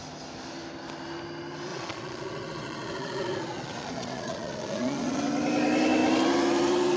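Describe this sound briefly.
Simulated diesel semi-truck engine sound from an ESP32-based sound controller, played through the RC truck's speaker as it drives.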